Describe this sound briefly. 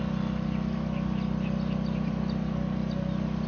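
Steady low mechanical hum, as from a motor running, made of several fixed tones, with faint scattered ticks higher up.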